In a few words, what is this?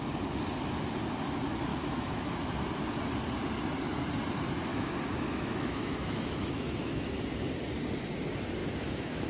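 rushing water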